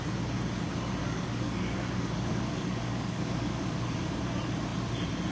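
Fire apparatus diesel engines running steadily, a constant low rumble with an even noisy hiss over it.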